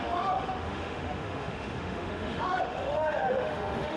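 Players' voices calling out on an outdoor hard football court, mixed with short squeaky chirps from shoes on the court surface, clustered near the start and again in the second half.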